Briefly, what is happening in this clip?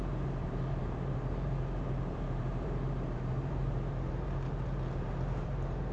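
Tractor engine running at a steady speed, with a constant low hum.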